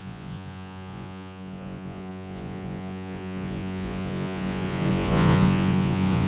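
Motor vehicle engine running with a steady low hum, growing louder through the last few seconds along with a rush of road noise.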